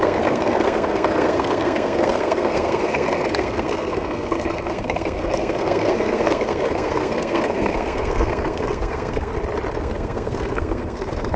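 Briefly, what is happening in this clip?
A toy truck and its train of plastic trailers rolling over rough concrete.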